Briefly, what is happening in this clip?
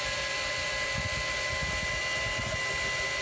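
Cetus3D 3D printer printing the first layers of a part.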